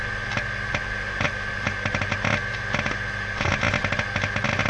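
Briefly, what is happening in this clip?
LaCie 500 GB 3.5-inch external hard disk working through a large file copy: rapid, irregular clicking and crackling like firecrackers over a steady whine and hum.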